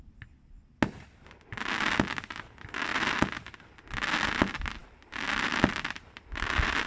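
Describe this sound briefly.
Fireworks going off.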